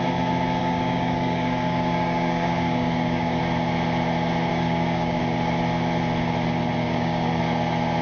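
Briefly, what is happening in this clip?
Freshly overhauled Rotax 503 two-cylinder two-stroke engine of an ultralight running steadily in flight, a constant drone that holds one pitch throughout.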